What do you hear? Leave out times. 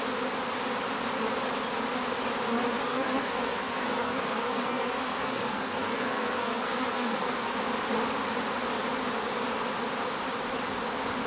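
A swarm of honey bees buzzing steadily as it flies in and moves into a wooden hive box: the dense, even hum of thousands of wingbeats.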